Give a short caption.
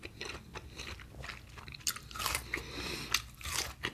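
Close-miked crunchy biting and chewing of raw fruit and vegetables: a steady run of crisp crunches and crackles, with some louder bites standing out.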